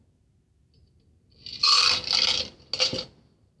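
Metallic clinking and rattling from a steel cocktail shaker tin and its spring strainer being handled and set down. It comes in two bursts, about two seconds in and again a second later.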